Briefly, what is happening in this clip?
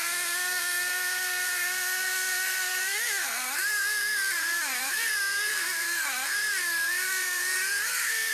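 Stihl two-stroke chainsaw running at full throttle while cutting into a red oak log. The engine pitch dips and recovers several times as the chain bites into the wood under load, and holds steady in between.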